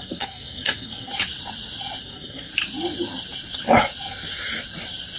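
Eating sounds of a man chewing with his mouth open: a handful of sharp lip smacks and clicks, then one louder, deeper smack or thud about three and a half seconds in.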